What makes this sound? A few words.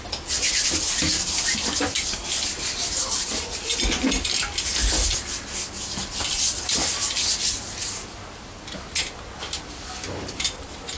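paper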